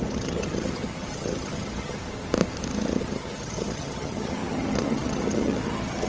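Tabby-and-white domestic cat purring steadily while being stroked on a lap, with one brief sharp click about two seconds in.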